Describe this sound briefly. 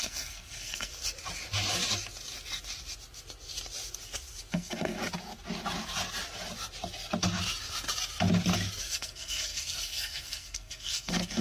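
Fingers crushing and breaking hardened chunks of dried baking soda: irregular, crisp, glassy crunches and crackles.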